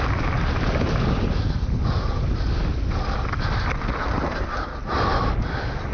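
Wind buffeting the camera microphone during a mountain-bike ride, over a steady rumble of the bike rolling on the trail. A higher buzz comes and goes in short spurts every second or so.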